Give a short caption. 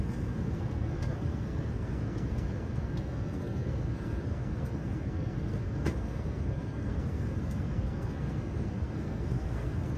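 Steady low rumble of a Boeing 787-9 in flight: engine and airflow noise heard from inside the aircraft, with a faint high hum over it.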